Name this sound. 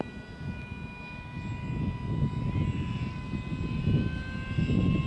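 model aircraft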